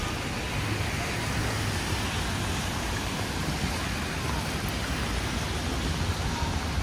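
Heavy rain falling steadily, with city street traffic rumbling underneath.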